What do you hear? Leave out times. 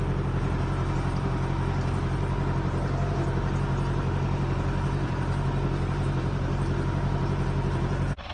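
Air-cooled Deutz diesel tractor engine running steadily, heard from the driver's seat while the tractor drives across the field.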